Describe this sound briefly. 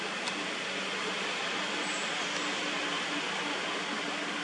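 Steady outdoor background hiss with no clear single source.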